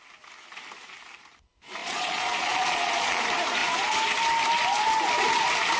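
Audience applauding, starting suddenly about one and a half seconds in after a faint, brief stretch of noise, with wavering cheers over the clapping.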